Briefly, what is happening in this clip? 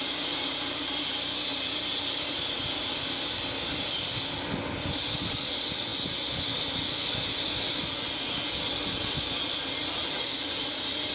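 Steady mechanical hiss over a constant hum.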